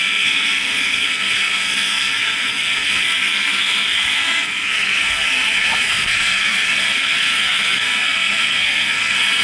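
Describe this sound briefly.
Brass petrol blowlamp burning.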